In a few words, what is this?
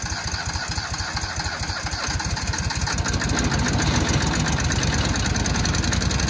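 wood chipper engine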